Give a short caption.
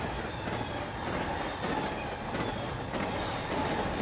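BNSF freight train cars rolling past, steel wheels clacking steadily over the rail joints in a continuous loud rumble.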